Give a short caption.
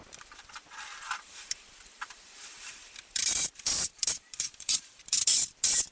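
Hand tools and small metal fasteners clinking, rattling and scraping as car bumper parts are taken apart.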